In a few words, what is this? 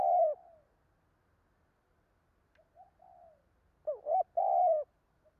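dove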